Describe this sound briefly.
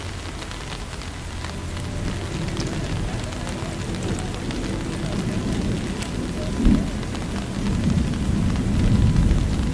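Steady rain with rolls of thunder.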